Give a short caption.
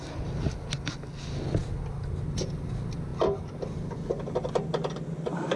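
Hand tools and metal parts clinking, knocking and scraping while the AC compressor's mounting bolts are worked loose, over a steady low hum.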